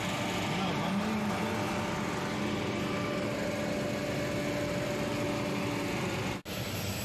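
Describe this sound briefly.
Steady hum of idling vehicle engines or machinery with indistinct voices in the background.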